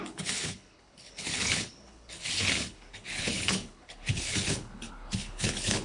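A blade scraping and gouging into a fridge's polyurethane foam insulation in repeated rough strokes, about one a second, cutting a groove in the foam. A faint steady low hum runs underneath.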